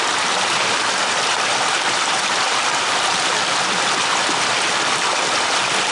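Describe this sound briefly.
Rainforest rain falling.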